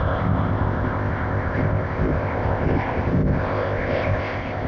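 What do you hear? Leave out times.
Jet engines of a FedEx Airbus A300 freighter on final approach, gear down: a steady rumble of jet noise with a faint higher whine.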